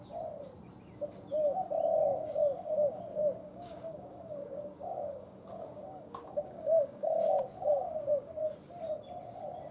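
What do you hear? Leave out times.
Spotted dove cooing: runs of quick, low coos, one run after another with short breaks, and a few sharp clicks between them.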